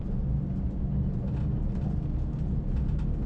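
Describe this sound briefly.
A Mercedes-Benz OH 1526 coach's diesel engine and road noise, heard from inside the cabin while under way. The steady low rumble carries an engine note that slowly rises and falls with engine speed, with occasional small rattles and clicks.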